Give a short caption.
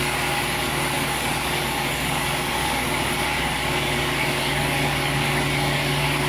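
A large band sawmill running steadily, with its drive and band blade making a continuous even hum without breaks.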